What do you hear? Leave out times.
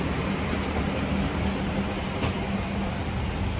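Steady airliner cabin noise inside a Boeing 777-200: the air-conditioning and ventilation running, with a low steady hum under it. A few light clicks sound through it.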